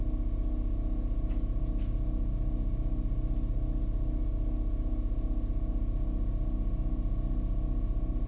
Train Waiting to leave Katowice Poland
21 February, 20:39